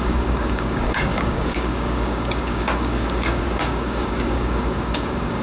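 A silicone ladle scooping creamy sauce in a frying pan, giving a few faint, scattered clicks and taps against the pan; otherwise near silence.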